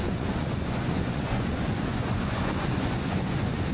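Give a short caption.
Steady low rumble of wind and tyre noise from a car driving along a highway.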